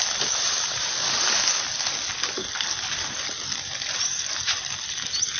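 Woodland evening ambience: a steady hiss with a few short rising chirps, twice close together near the end.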